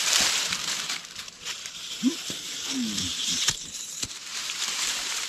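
Rustling and crinkling handling noise with scattered small clicks, and two brief low pitched sounds a little before the middle.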